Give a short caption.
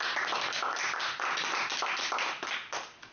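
Audience applauding.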